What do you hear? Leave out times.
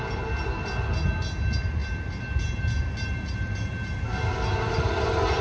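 Low rumble of a passing Amtrak Superliner train.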